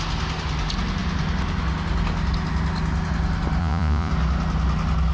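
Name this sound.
road roller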